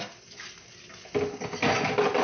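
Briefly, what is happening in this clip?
Cooking utensils and cookware clattering against a skillet.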